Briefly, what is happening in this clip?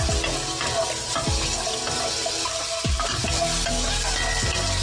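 Wooden spatula stirring sliced onions in a stainless-steel honeycomb pan, tapping and scraping against the metal, over the sizzle of the onions sautéing in oil.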